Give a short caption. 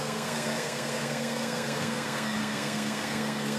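Nissan Patrol 4x4 engine running steadily and growing louder as the vehicle drives toward the listener on a muddy track.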